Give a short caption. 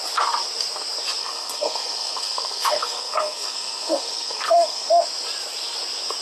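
Insects chirring steadily in the background. Scattered light taps and clicks come from bamboo being split and worked with a knife.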